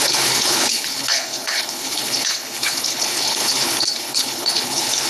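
Garlic and ginger sizzling in hot oil in a stainless steel pot. A plastic spoon stirring them clicks and scrapes against the pot about a dozen times.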